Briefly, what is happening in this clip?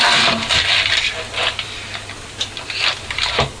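Plastic dough scraper scraping crumbly ghraiba dough off the top of a mini-muffin baking tin, clearing the excess.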